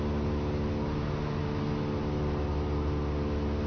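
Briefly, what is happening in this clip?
Single-engine light aircraft's piston engine and propeller running at a steady pitch in flight, heard from inside the cockpit.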